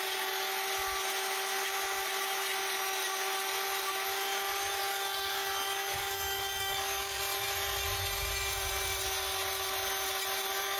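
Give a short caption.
Handheld rotary tool spinning a wire brush against a steel chassis, scrubbing off rust: a steady motor whine with a scratchy rasp of bristles on metal.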